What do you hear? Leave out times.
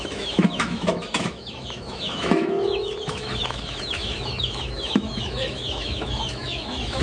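A crowd of chicks peeping, many short high-pitched calls overlapping without a break. A few brief knocks and rustles break in now and then.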